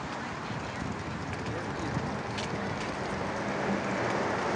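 Steady outdoor traffic noise with a city bus engine running near the tunnel mouth, growing slowly louder, with wind on the microphone.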